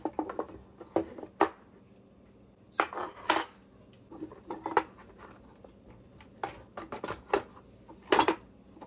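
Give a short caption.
Stainless steel cutlery clinking as forks, spoons and knives are put back by hand into a drawer organizer, a run of irregular sharp clinks in small clusters with short pauses between.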